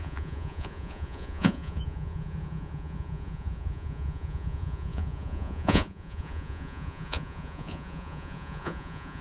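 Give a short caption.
A 2010 Ford E-350 service truck's engine idling with a steady low pulsing rumble. Over it come several sharp metal clunks from the utility body's doors and compartment latches.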